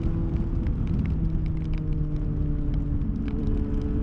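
Yamaha FZ6 Fazer's inline-four engine running at nearly steady revs while riding in rain, under a heavy rumble of wind on the microphone. Scattered sharp ticks of raindrops hitting the helmet or camera run through it.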